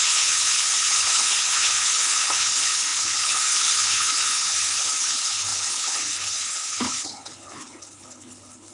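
Leftover tapioca batter frying in hot oil in a steel wok: a loud, even sizzle as the water in the batter boils off, fading slowly over several seconds. About six and a half seconds in there is a sharp click, and the sizzle drops suddenly to a faint crackle.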